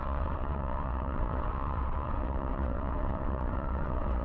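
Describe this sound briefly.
410 sprint car's V8 engine heard from the cockpit, revs rising and falling continuously as the car is driven hard around a dirt oval.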